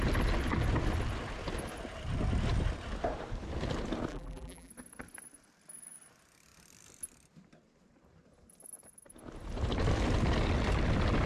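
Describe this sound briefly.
Mountain bike riding down a dry dirt singletrack: wind buffeting the bike-mounted camera's microphone, with tyre noise and rattle from the bike.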